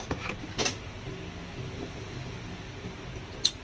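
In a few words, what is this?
eating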